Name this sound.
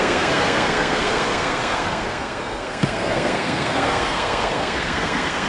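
ocean waves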